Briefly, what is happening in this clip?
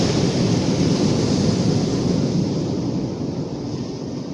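Sea waves breaking on a shingle storm beach.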